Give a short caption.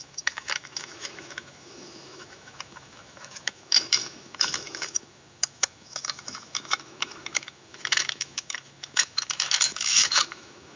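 Parts of a Mamiya RZ67 120 film back being handled.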